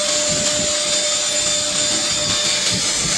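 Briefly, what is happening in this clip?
Blue Elephant 1928 nesting CNC router running.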